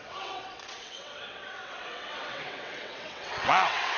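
Basketball being dribbled on a hardwood gym floor during live play, under a faint murmur of spectators. A commentator's loud "Wow" comes near the end, reacting to a made three-pointer.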